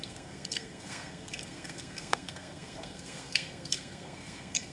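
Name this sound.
animal call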